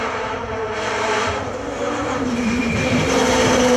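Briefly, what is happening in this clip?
Toyota Starlet rally car's engine revving hard at high rpm.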